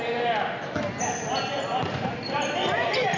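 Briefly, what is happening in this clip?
Basketball being played on a hardwood gym floor: sneakers squeak in many short, high chirps and a ball bounces, amid players' and spectators' voices in the large hall.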